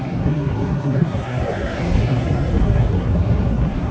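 Steady street traffic noise, with motor vehicle engines running close by in a busy city street.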